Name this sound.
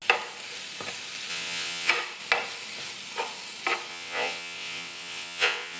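frying pan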